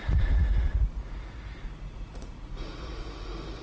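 Computer mouse clicking while editing audio: a sharp click at the start and a faint one about two and a half seconds in. A low rumble follows the first click, and a faint steady hum comes in near the end.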